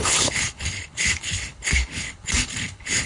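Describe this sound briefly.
Hand saw cutting through birch trunks in quick, even back-and-forth strokes, with breaks between bouts of cutting.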